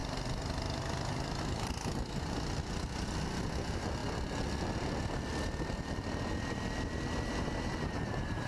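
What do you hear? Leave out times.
Go-kart's small single-cylinder engine running hard through a lap, heard onboard under heavy wind and road noise.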